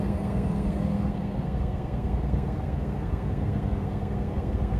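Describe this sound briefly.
Steady machinery drone with a constant low hum on a tanker's deck, from the ship's machinery and the working deck crane.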